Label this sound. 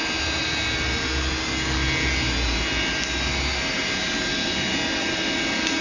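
air blower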